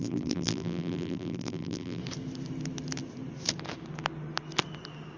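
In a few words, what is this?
firecrackers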